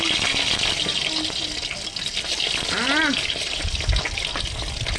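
Peeled boiled eggs sizzling as they fry in hot oil in a steel kadhai, more eggs going in. The sizzle is loudest at the start and slowly eases off.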